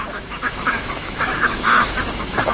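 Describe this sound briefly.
A flock of aigamo ducks quacking, many overlapping calls all through, in places denser and louder.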